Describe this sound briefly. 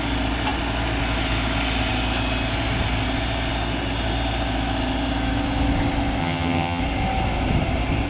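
JCB tracked excavator's diesel engine running steadily under working load, with a constant low drone.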